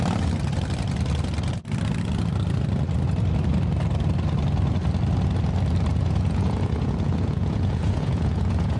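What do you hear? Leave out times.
A group of motorcycles, mostly cruiser and touring bikes, idling and moving off slowly together, their engines running steadily.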